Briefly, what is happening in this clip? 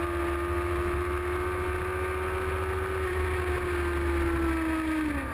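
Kawasaki ZX-6R's inline four-cylinder engine under hard riding on a race track, with wind hiss over the onboard mic.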